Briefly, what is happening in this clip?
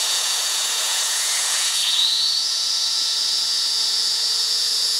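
Shaper Origin handheld CNC router running with a steady hiss and hum as it cuts the inside edge of a pocket in wood.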